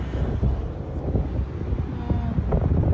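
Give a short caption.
Wind blowing across the phone's microphone, an uneven low rush of noise.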